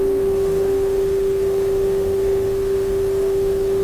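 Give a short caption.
A steady single tone near 400 Hz from a loudspeaker sealed inside a thin 22-gauge metal box lined with foam. The box walls are being driven in antiphase by magnet-and-coil exciters, fed from microphones inside the box, to cancel the tone.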